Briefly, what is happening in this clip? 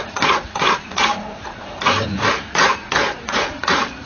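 Fresh coconut being grated by hand.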